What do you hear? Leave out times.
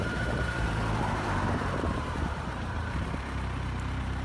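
Kawasaki Versys 1000's inline-four engine idling steadily at a standstill.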